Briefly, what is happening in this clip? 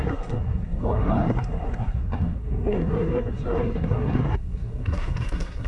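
Wind buffeting a helmet-mounted camera microphone as a mountain bike rides fast down a dirt forest trail, with a constant low rumble of tyres and rattling over the ground.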